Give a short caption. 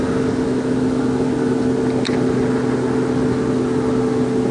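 Electric trolling motor on a bass boat running with a steady hum.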